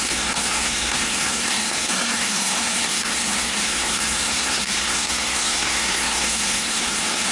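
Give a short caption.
Red onion slices and chopped bell peppers sizzling in hot oil in a cast-iron skillet, a steady frying hiss with a few faint clicks.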